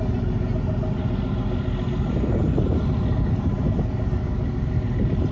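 A boat engine running steadily with a low rumble, a little louder for a moment around the middle.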